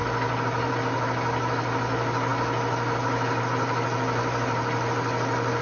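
Metal lathe running steadily with its clutch engaged while taking a cut on a pinion gear, heard as an even motor hum with a few steady higher tones.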